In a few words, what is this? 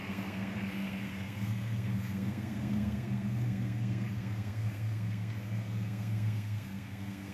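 engine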